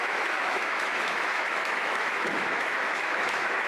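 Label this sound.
audience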